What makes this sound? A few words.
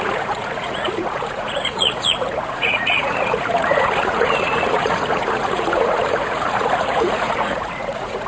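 water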